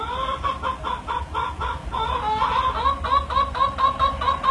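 Rear tyre of a VN Holden Commodore squealing in a smoky burnout. The squeal rises at first, then chops into a steady pulse of about four to five chirps a second that sounds like a chicken clucking, growing louder toward the end.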